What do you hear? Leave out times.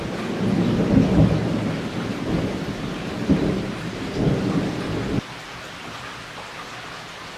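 Thunder rolling in waves.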